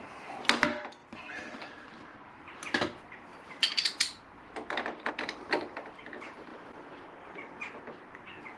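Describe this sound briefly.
Irregular metal clinks and knocks of hand tools on a motorcycle's top yoke as a seized bolt is worked out with an extractor tool hammered into its head.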